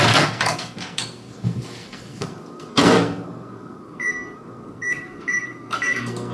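Knocks and clinks from a kitchen cupboard, then an over-the-range microwave's door shut with a knock. A few short beeps follow as its keypad is pressed, and near the end the microwave starts running with a steady hum.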